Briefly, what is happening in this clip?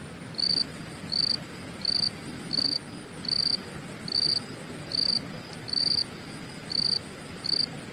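A cricket chirping in a regular rhythm.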